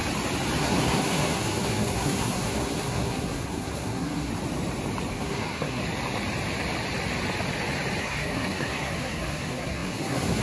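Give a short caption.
Rough surf breaking onto a pebble beach.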